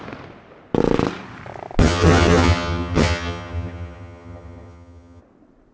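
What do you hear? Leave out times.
Albert Feuerwerk 'Candy Mountain' compound firework battery firing volleys of sharp shots and bursts in quick succession.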